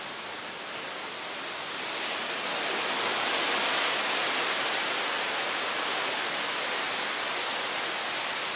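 Steady rush of sea water churning along the side of a moving cruise ship, swelling about two seconds in and easing off toward the end.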